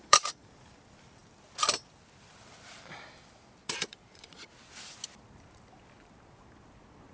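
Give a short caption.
Trangia camping-stove cookware being handled: a utensil stirring and scraping in the pot and the pots knocking together, giving several sharp metal clinks.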